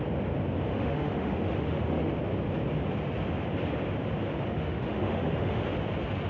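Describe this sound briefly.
Indian Railways passenger train running at speed, heard from the coach's open side.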